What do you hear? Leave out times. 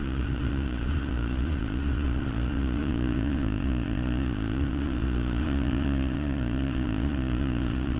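A motor or engine running steadily at a constant speed, with a low drone that barely changes in pitch.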